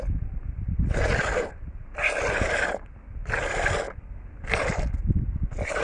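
Goat milk squirting from a hand-milked teat into a plastic bowl of foamy milk: a short hissing spurt with each squeeze, about one a second, over a low rumble.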